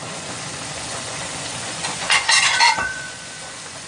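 Ramen cooking in a small metal pot on a stove with a steady low hiss as the noodles are stirred with chopsticks. About two and a half seconds in comes a quick run of three or four clinks against the pot, followed by a brief ringing tone.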